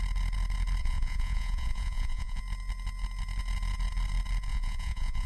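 A steady, loud low rumbling drone with faint steady tones above it, unbroken and unchanging.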